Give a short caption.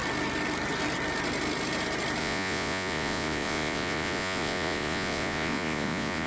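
ZID 4.5 single-cylinder petrol engine running steadily, driving a screw-cone log splitter. Its pitch sags briefly a couple of times as the cone works into the logs.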